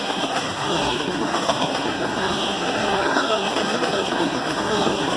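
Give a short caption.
Freight cars of a passing train rolling by on steel wheels: a steady noise of wheels on rail, with faint clicks as the wheels pass over the rail joints.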